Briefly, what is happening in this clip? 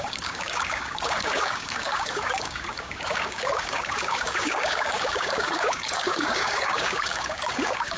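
Small wind-driven lake waves lapping and gurgling. It is faint.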